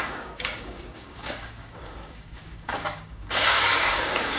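A sheet of paper is handled quietly, then the Buck Selkirk 863's flat-ground blade slices through it in one steady cut lasting about a second near the end, showing that the factory edge is razor sharp.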